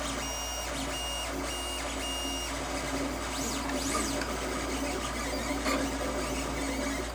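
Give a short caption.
Lulzbot TAZ 3 3D printer running a print: its stepper motors sing in changing pitches as the print head and bed move, over a steady low hum.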